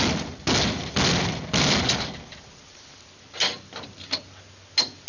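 Steel-framed portable horse stall panels rattling and banging in four loud bursts as they are fitted together at a post connection, followed by a few sharp metal clicks.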